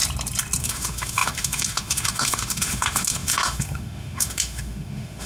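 A utensil stirring runny homemade slime in a plastic bowl, with quick irregular clicks and taps against the bowl. The taps come thick and fast for about four seconds, then only a few more.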